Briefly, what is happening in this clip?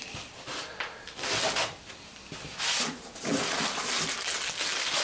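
Clear plastic bags crinkling and rustling as bagged machine parts are handled.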